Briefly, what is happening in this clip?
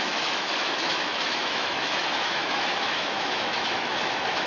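R42 subway train running through an elevated station at speed without stopping, its wheels clattering over the rail joints.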